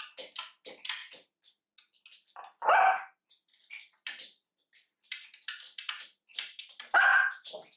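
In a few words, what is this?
dog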